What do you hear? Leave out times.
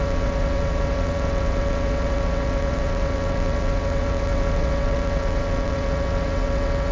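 A steady electrical hum and buzz, one tone standing out above several fainter steady tones, with no change in pitch or level.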